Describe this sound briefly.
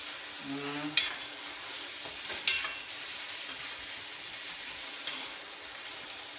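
Okra sizzling as it fries in a kadai.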